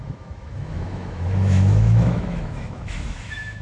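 1996 Toyota Kijang Grand Extra's four-cylinder petrol engine pulling the vehicle forward at low speed. Its note rises to a peak about two seconds in, then eases off.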